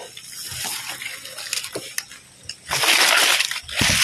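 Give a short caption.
Dry leaf litter crunching and rustling as gloved hands dig through it while picking mushrooms.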